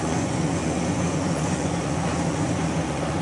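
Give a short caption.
Heavy diesel engine running steadily at a constant speed, with no revving.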